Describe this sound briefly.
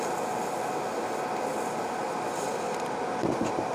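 A steady background hum with a handful of short, sharp clicks and knocks from handling a USB-rechargeable electric arc lighter and a candle stub while the arc is held to the wick.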